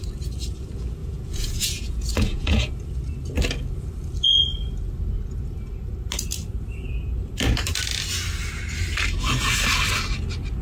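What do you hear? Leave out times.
Close-up handling of fishing tackle: fishing line rustling and sliding through a wire spring feeder and plastic float, with scattered sharp clicks and taps of the small metal and plastic parts. The sounds are faint and irregular.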